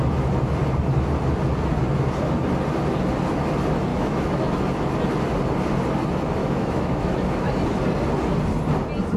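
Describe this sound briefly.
Tram running along its track.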